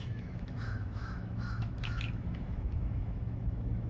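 A bird calling outdoors, a few short calls in quick succession about a second in, over a steady low hum, with a couple of brief clicks around two seconds in.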